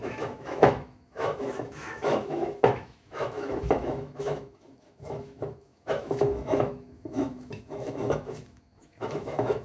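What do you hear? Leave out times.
Hands kneading and squeezing soft arepa dough of pre-cooked white corn flour and water in a bowl.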